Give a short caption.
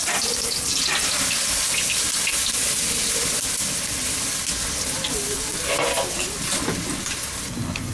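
Flatbread dough frying in a wide pan of hot oil: a steady sizzle that comes up as the dough goes in, with many short sharp pops and crackles scattered through it.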